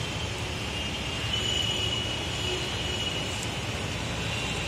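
Steady low background rumble with a faint high whine above it; no distinct sound from the forceps or the heart.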